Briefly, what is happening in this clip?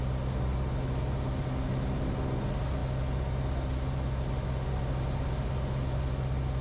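Piper Warrior cabin noise in flight: the four-cylinder Lycoming engine and propeller running with a steady low drone over a constant rush of noise, heard from inside the cockpit.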